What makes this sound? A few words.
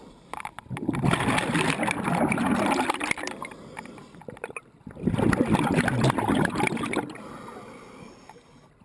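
water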